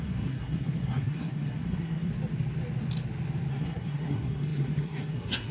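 Outdoor ambience: a steady low rumble that eases a little near the end, with faint voices in the background.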